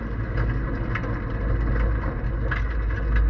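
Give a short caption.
Toyota Aygo 1.0 rally car's three-cylinder engine running hard, heard from inside the cabin, with loose gravel clattering against the underside and wheel arches.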